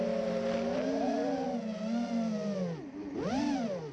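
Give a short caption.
FPV racing quadcopter's brushless motors and propellers whining steadily in flight, the pitch wavering with throttle.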